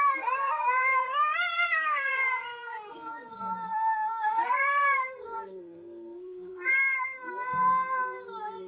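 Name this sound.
cat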